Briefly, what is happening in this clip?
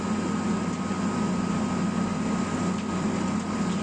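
Diesel engines of an asphalt paver and a dump truck running steadily at a loud, even drone while asphalt is unloaded into the paver.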